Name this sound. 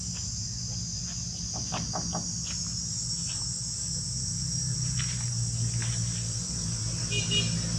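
insects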